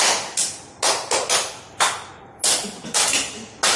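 Single hand claps by different people, about eleven in an uneven sequence with some coming in quick pairs and triples, passed one after another around a standing circle of people.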